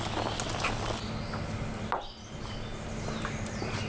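Large pot of beef tongues boiling hard over a wood fire: a steady bubbling rush with small crackles and a low hum, and one sharp click about two seconds in.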